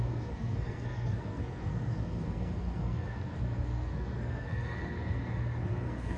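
Steady low rumble of a train in a station, with a faint high-pitched squeal growing stronger about four seconds in.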